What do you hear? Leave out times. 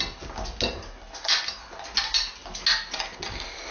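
Steel putty knife scraping and spreading gypsum joint compound into a ceiling joint.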